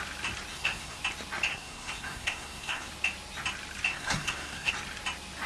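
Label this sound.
ticking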